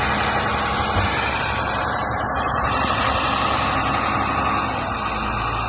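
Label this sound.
dump truck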